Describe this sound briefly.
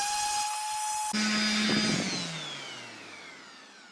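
Random orbital sander switched on and sanding a hickory ax handle.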